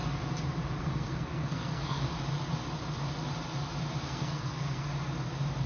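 Car driving at low speed, heard from inside the cabin: a steady low engine and road hum.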